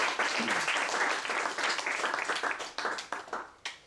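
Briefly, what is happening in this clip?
Audience applauding.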